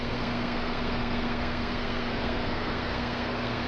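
Steady low hum with an even hiss underneath.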